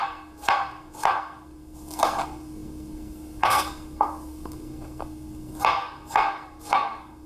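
Chef's knife slicing strawberries on a plastic cutting board: about ten sharp knocks of the blade meeting the board, unevenly spaced, with pauses of a second or more between some cuts.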